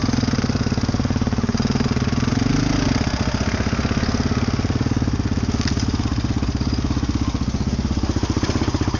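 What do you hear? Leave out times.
A sport ATV's engine running at low trail speed close to the microphone, its note rising and falling a few times with the throttle.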